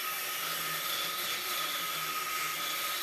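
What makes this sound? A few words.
angle grinder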